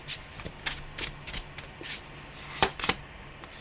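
A hand-held tarot deck being shuffled: a run of quick, light card clicks that thins out, with one sharper snap near three seconds in.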